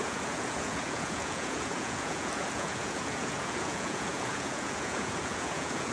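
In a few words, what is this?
stream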